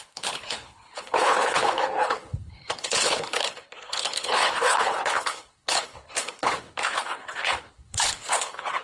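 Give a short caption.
Copper radiator tubes dropped and shifted into a plastic bucket, clinking and clattering against each other and the plastic in irregular bursts with short pauses between handfuls.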